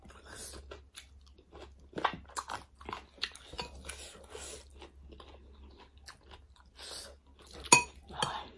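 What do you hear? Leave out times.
Close-up chewing and crunching of raw cucumber, irregular crisp crunches with wet mouth sounds.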